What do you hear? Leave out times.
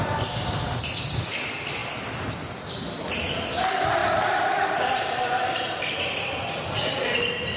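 Basketball bouncing on a hardwood court floor during a game.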